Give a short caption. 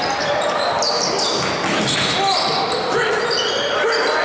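Basketball game noise in a gym: crowd and player voices, shoe squeaks and a ball bouncing on the hardwood floor.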